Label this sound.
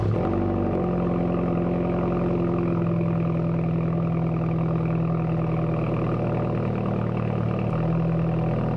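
car engine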